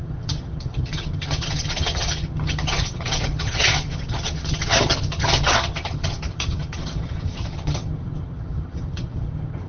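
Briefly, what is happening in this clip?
Foil wrapper of a trading-card pack crinkling and tearing as gloved hands open it and peel it off, with cards handled and set down. A steady low hum runs underneath.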